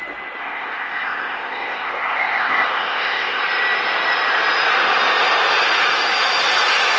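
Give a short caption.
Four-engine Boeing 747 freighter on final approach passing low overhead.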